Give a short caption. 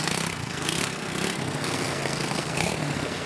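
Small 125cc pit bike engine running steadily.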